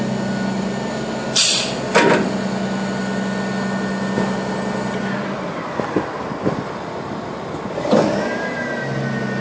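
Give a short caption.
Hydraulics of a Geesink rear-loader refuse body working through two cycles.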